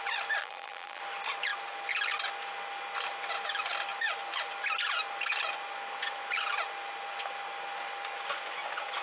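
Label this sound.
marker pen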